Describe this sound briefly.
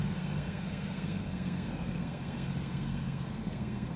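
A steady low engine-like hum, with insects chirping high above it.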